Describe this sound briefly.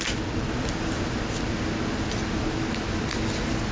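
Packaging being cut and torn open by hand: a few sharp snips and clicks.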